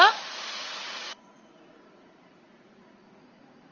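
A woman's voice says the letter 'b', followed by a steady hiss of recording noise that cuts off suddenly a little over a second in, leaving only faint background noise.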